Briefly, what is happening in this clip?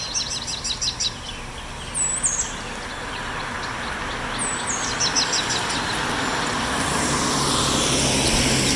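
Songbirds singing short trilled chirps again and again over faint outdoor background noise.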